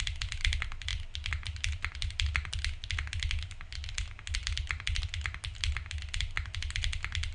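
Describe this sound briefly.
Typing on a Sangeo60 custom 60% mechanical keyboard.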